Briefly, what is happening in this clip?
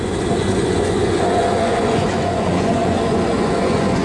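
Metre-gauge electric trains running on the station tracks close by, with steady wheel and running noise.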